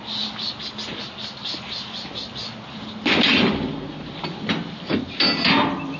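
Metal gates and panels of a sheep handling chute rattling and clanging as they are moved, with two loud clatters about three and five and a half seconds in, the second ringing briefly.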